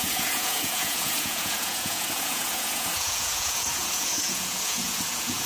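Ground masala paste sizzling and bubbling steadily in hot oil in a kadhai, at the stage where it is fried down until the oil separates.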